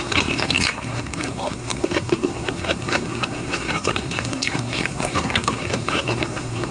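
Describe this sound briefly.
Close-miked eating sounds: wet chewing and lip-smacking of stir-fried glass noodles (japchae).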